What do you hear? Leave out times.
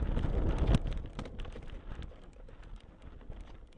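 Mountain bike rattling and clattering over a rough dirt and stony trail, heard through a front-mounted camera, a dense run of small knocks with tyres crunching on loose ground.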